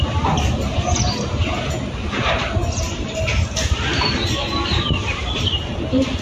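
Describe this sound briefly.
Small birds chirping faintly and on and off, short quick chirps scattered through, over a low background hiss.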